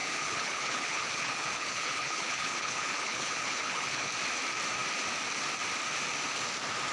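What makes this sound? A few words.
rain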